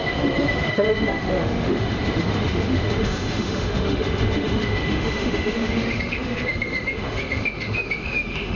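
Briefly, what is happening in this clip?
Class 455 and Class 377 electric multiple-unit trains on third-rail track: one pulls away while the other runs into the platform, with a steady high whine over rolling rumble.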